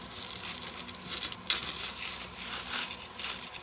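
Fine metal chains and metal spikes of a necklace clinking and rustling as they are handled and untangled by hand, with a few sharper clicks in the middle.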